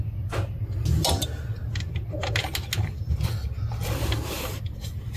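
Hand tools working on the intake manifold bolts: irregular metallic clicks and taps of a ratchet and socket, with one sharp click about a second in.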